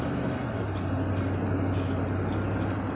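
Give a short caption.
Car engine and road noise heard inside a moving car's cabin.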